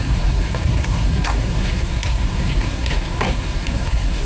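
Light metallic clicks, two of them about two seconds apart, from handling a .22 pen gun and its suppressor, over a low steady rumble of wind on the microphone. No shot is fired.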